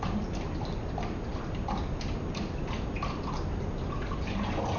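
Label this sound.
sink water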